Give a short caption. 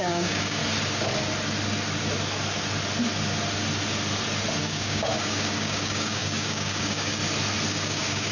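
Chopped leafy greens sizzling as they fry in a wok over a gas flame, stirred with a spatula, with a steady hiss.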